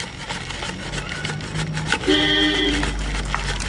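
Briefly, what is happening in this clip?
Steel slotted spoon scraping and tapping on a plate, pushing pounded, ghee-roasted gond (edible gum) into a kadhai of panjiri mixture, in repeated rough scraping strokes.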